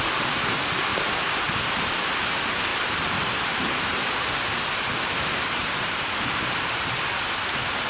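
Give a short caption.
A steady, even rushing hiss with no pitch, with a few faint soft knocks.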